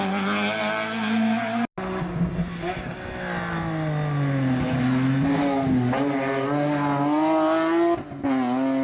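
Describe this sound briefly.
Hill-climb race car engines revving hard, their pitch climbing through the gears and dropping as they lift off for corners, in several short runs cut together; one is a BMW E30 Touring rally car.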